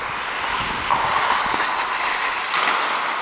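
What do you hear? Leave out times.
Ice hockey play heard from a referee's helmet camera: a steady scraping rush of skates on the ice, with frequent knocks and clicks of sticks and puck.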